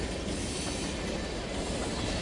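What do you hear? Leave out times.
Freight cars of a long train rolling past at track side: a steady rumble of steel wheels on rail.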